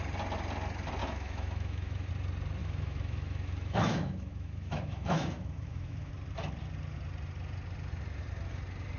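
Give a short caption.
Flatbed tow truck's engine running steadily at idle while a car is loaded up its steel deck, with a few sharp metallic knocks along the way.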